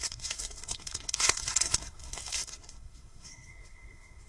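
Plastic wrapper of a hockey card pack crinkling and tearing as it is ripped open by hand, for about the first two and a half seconds, then quieter card handling.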